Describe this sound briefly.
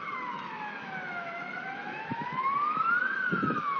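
Emergency vehicle siren wailing.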